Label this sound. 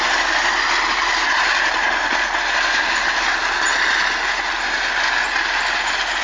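tractor engine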